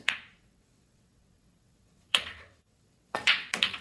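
Pool shot: the cue tip strikes the cue ball with a sharp click. About two seconds later comes a single clack of balls colliding, then a quick run of clacks and knocks near the end as the balls hit each other and the cushions.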